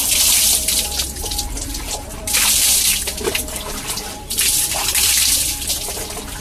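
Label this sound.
pouring water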